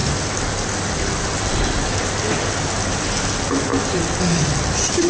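Chana dal and chicken frying in oil in a pot, sizzling steadily while stirred with a wooden spatula: the bhuna stage, where the dal is fried in the masala.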